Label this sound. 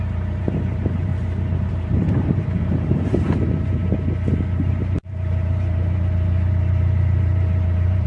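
boat engine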